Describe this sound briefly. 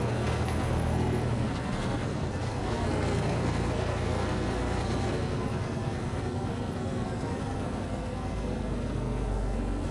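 Semi-truck diesel engine heard from inside the cab as the truck slows and is downshifted, the engine note stepping in pitch between gears.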